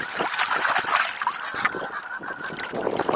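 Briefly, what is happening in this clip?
Water splashing and rushing against the hull of a radio-controlled Mini40 hydrofoil trimaran under sail, with spray breaking close to the onboard microphone.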